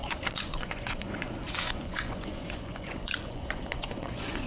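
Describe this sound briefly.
Close-miked sounds of a person eating: quiet chewing with scattered sharp crunches of crisp food.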